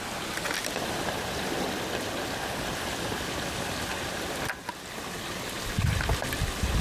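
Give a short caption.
Steady rushing of flowing water from a stream.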